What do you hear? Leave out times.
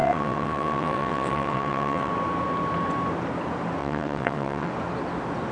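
Two-tone sequential radio paging or activation tones, heard over a scanner.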